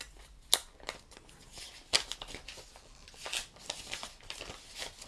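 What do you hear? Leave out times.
Thin protective plastic film being peeled off a new smartphone, crinkling and crackling irregularly, with a few sharper crackles.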